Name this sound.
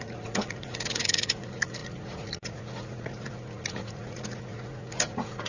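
hand tools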